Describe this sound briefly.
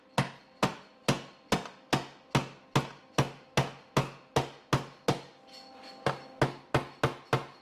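Body hammer beating the steel seat pan of a 1975 Suzuki TS250 back into shape.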